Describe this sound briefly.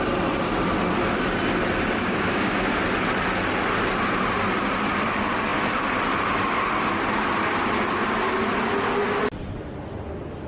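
Santiago Metro Line 5 rubber-tyred train moving through an underground station. There is a steady running noise, and the electric traction motors whine, the main tone rising slowly in pitch as the train gathers speed.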